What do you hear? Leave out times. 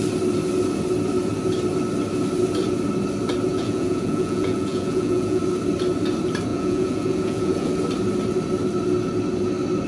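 A steady, loud mechanical drone with a constant hum runs throughout. A few light clicks and clinks are scattered through it.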